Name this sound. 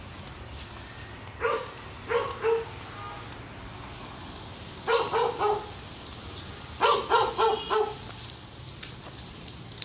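dog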